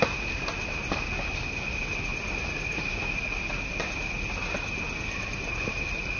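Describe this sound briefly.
Wild birdsong: sharp whistled notes falling steeply in pitch and quick chirps.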